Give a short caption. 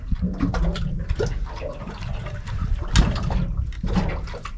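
Sea water slapping and sloshing against the hull of a drifting boat, with an uneven low rumble that swells and fades and scattered small knocks.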